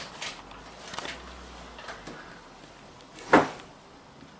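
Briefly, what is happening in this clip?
Parmesan being grated on a fine rasp grater: quick, faint scraping strokes.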